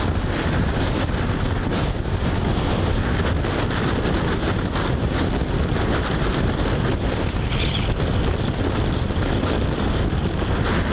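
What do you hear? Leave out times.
Yamaha FJR1300AE motorcycle cruising at motorway speed: steady wind rush on the microphone, with road and engine noise beneath it.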